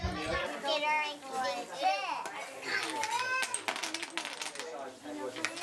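Young children's high-pitched voices calling out and chattering as they play, with a quick run of clicks about three and a half seconds in.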